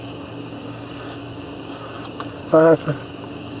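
Car radio turned right down with the volume knob: a faint steady hum in the cabin, broken once by a brief snatch of a voice from the speakers a little under three seconds in.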